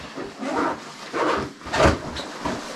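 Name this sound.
backpack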